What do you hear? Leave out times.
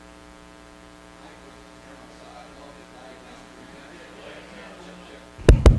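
Steady electrical mains hum on the sound system.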